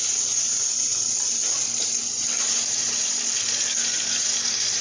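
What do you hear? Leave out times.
Chunks of meat sizzling as they fry in butter and olive oil in a nonstick pan.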